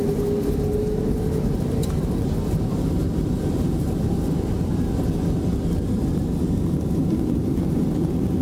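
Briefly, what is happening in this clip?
Boeing 767-300ER jet engines heard from inside the cabin during the takeoff roll.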